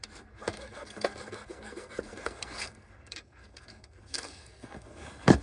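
Handsaw cutting through a wooden board in quick back-and-forth strokes, about three a second, with a pause around two and a half seconds in. Near the end, a loud sharp knock.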